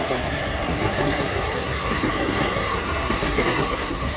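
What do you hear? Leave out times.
JR East E233-series electric commuter train departing and running past close by: a steady rumble of wheels on rails and running gear.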